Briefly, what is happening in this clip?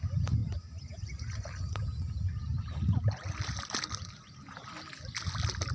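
Shallow lake water sloshing and trickling, with a low rumble over much of it and a few sharp clicks.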